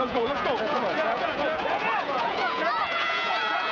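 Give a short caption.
A football crowd and sideline players yelling and cheering, many voices overlapping.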